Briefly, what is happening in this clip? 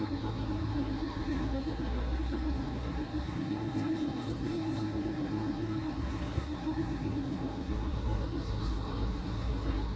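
Steady droning hum of a running motor, holding one pitch throughout.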